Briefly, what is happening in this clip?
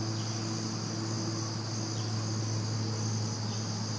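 Early-morning farm ambience dominated by the steady high chirring of crickets, over a low steady hum.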